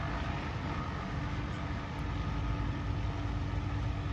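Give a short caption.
An engine running steadily, a constant mechanical drone with a faint steady whine above it.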